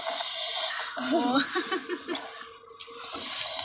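Young child's voice making quick, brief syllable-like sounds, a short run of them between about one and two seconds in.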